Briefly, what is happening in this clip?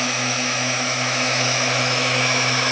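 Backpack mist blower's small two-stroke engine running steadily at high speed, with the hiss of the air blast from the blower tube.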